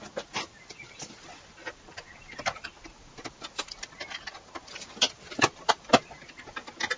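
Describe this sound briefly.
Light, scattered metallic clicks and taps as steel radiator support brackets are handled and positioned.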